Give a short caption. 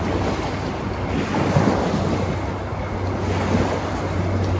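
Wind-driven small waves lapping and splashing against a lake shore.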